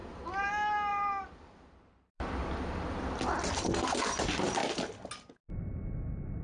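A domestic cat meows once, about a second long, its pitch rising and then holding. Then comes a rapid run of scrabbling, clicking and thumping, which is paws pounding on a wooden floor as the cat dashes after a ball, loudest near the middle. After it stops, only a steady low hiss remains.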